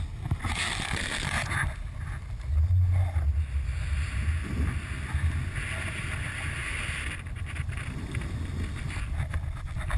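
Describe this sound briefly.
Snowboard sliding over freshly fallen snow: a steady hiss of the base on the snow, with low wind rumble on the microphone.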